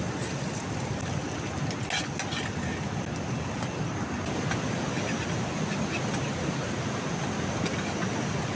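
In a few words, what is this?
frying food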